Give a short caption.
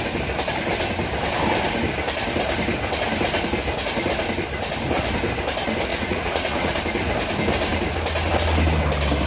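Tejas Express hauled by twin WDM3D diesel locomotives passing at full speed.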